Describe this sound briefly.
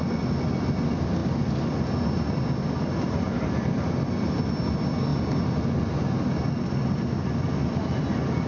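Steady cabin noise inside an Embraer ERJ-145 regional jet on final approach: its rear-mounted Rolls-Royce AE3007 turbofans and the rushing air make a loud, even low rumble with a faint high whine.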